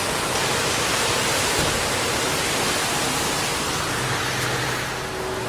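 Strong Santa Ana wind rushing steadily over the microphone. Wind chimes ring faintly through it with long, sustained tones, and a new chime note sounds about five seconds in.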